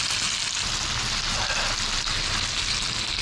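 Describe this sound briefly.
Pork belly sizzling on a grill: a steady hiss with many small crackles, and a low hum underneath.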